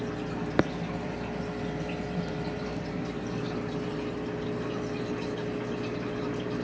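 Aquarium filter pump humming steadily with moving water, a constant mechanical drone with a faint watery hiss. A single sharp click about half a second in.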